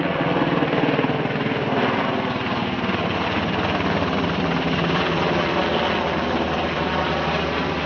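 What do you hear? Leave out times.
Military aircraft passing overhead one after another: a fighter jet flying past.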